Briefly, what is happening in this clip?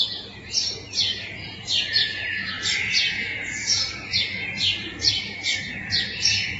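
Dawn chorus of many small birds: a dense, unbroken stream of short, high, overlapping chirps and twitters.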